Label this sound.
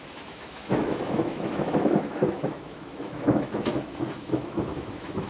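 thunderstorm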